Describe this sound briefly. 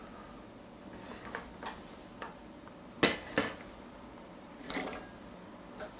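Chinese cleaver chopping green beans on a wooden cutting board.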